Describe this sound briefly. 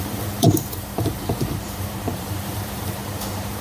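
Scattered clicks and knocks of hands handling the opened Acer Aspire One netbook's casing and motherboard, over a faint steady hum.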